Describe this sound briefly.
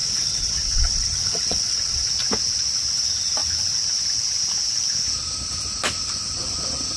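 Steady, high-pitched chorus of insects.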